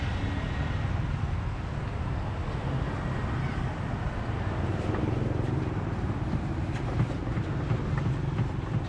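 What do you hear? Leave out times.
Steady city street traffic noise, with passing vehicle engines.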